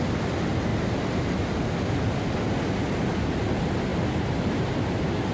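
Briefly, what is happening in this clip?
Mountain river rapids: whitewater rushing over and around boulders in a loud, steady, deep rush of water.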